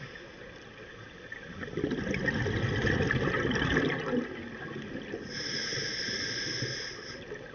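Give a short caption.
Scuba diver breathing through a regulator underwater: a short hissing inhale.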